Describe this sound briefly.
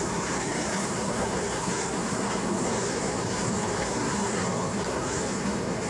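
Aquarium filter and pump circulating water.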